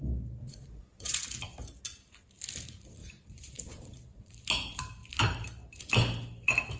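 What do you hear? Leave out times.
Tabletop food handling: irregular clicks and knocks of chopsticks and utensils against a ceramic bowl, with crinkling and rustling of plastic containers and packaging and quiet gaps in between.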